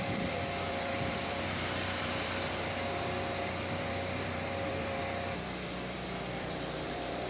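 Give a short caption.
Car driving: a steady engine hum and road noise.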